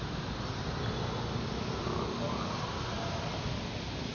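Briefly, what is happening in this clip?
Steady city street noise: a continuous low rumble of road traffic with no single event standing out.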